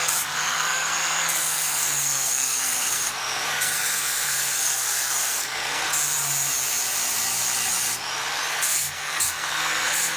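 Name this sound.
angle grinder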